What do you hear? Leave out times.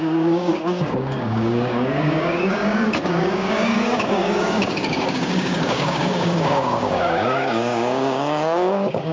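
Subaru Impreza WRC rally cars' turbocharged flat-four engines driven hard on a tarmac stage, revving up and down through the gears as several cars pass in turn.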